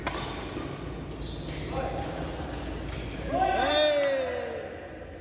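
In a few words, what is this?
badminton racket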